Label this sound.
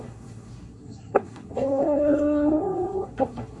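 chicken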